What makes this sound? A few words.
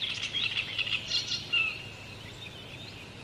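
bird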